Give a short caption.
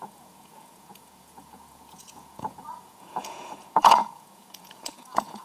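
Lock picks and a Master Lock padlock being handled: a few faint scattered metal clicks and taps.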